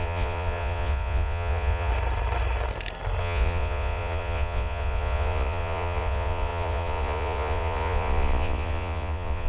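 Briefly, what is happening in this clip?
Coleman mini bike's small single-cylinder engine running as it is ridden along, its pitch rising and falling a little with speed.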